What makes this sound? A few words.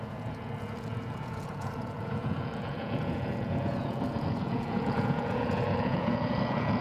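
powerboat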